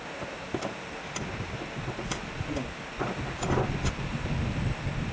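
Scattered light clicks and knocks of a car driveshaft and its CV joint being handled at a bench vise. From about three seconds in there is denser, low rubbing and knocking handling noise.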